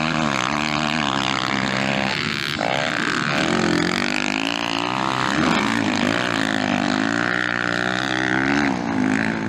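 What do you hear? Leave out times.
Motocross dirt bike engines revving hard through the corners, their pitch rising and falling over and over as the throttle opens and shuts, with a few brief lulls between bikes.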